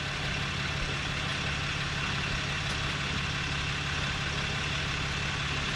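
A motor or engine running steadily, giving a constant low hum with an even level throughout.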